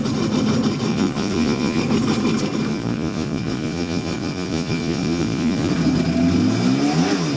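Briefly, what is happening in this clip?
2007 Honda AquaTrax F-12X personal watercraft's turbocharged four-stroke engine running at idle with a lope in its exhaust.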